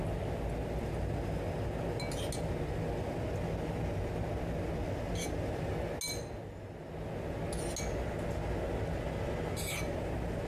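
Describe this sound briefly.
A metal spoon clinking against ceramic bowls: about ten light, irregular clinks as seasoning is scooped from a small bowl onto a dish of black fungus salad, over a steady low hum.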